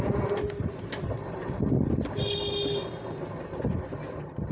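A vehicle rumbling as it travels along a road, with a short high tone about halfway through.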